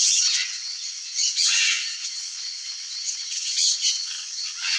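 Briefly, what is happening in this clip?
Red-and-green macaws squawking.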